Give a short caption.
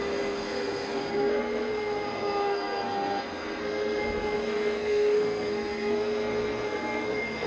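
Oreck XL2 upright vacuum cleaner running steadily as it is pushed over carpet: a constant motor whine over a broad rushing of air, its pitch wavering only slightly.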